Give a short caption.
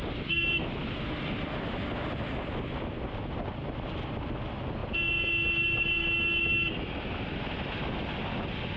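Motorcycle riding at road speed: steady engine, road and wind noise on the microphone.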